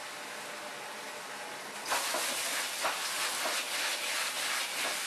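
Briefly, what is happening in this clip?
Beef ho fun (rice noodles, beef, onion and bean sprouts) stir-fried in a wok over a high gas flame at maximum heat: a steady loud sizzling hiss, with a metal ladle scraping and clanking against the wok in quick irregular strokes.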